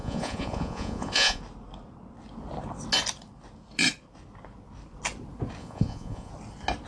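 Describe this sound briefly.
Metal spoon clinking and scraping against a plate.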